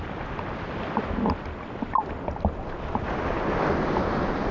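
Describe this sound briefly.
Sea water lapping and sloshing at the surface beside an inflatable boat, fading in from silence and building to a steady wash. A few small knocks and splashes.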